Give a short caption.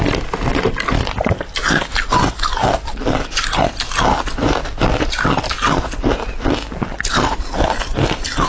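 Ice cubes being crunched and chewed close to a clip-on microphone.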